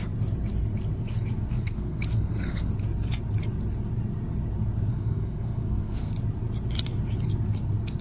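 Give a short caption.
A cat chewing and biting on a wooden stick.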